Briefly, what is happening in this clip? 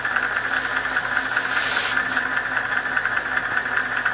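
Euler's disc, a tungsten carbide ring weighted with brass, spinning and rolling on its edge on a glass mirror, making a steady whirr.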